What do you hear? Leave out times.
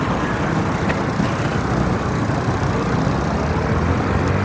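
City street traffic.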